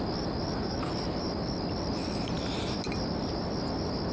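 Crickets chirping steadily in a continuous high trill, with one faint click about three seconds in.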